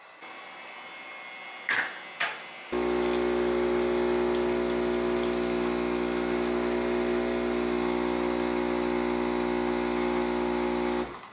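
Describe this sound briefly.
Two sharp clicks.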